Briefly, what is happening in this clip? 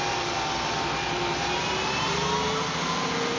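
Heavy truck's diesel engine pulling a house on a trailer past.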